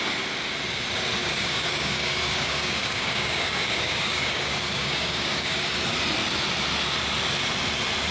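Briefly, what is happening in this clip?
Pressure washer jet spraying water onto a car's wheel and bodywork, rinsing off snow foam with a steady loud hiss.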